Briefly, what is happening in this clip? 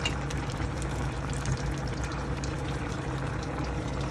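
Pot of vegetable broth with saluyot (jute) leaves boiling on a gas stove: a steady bubbling noise under a low steady hum, with a few sharp clicks.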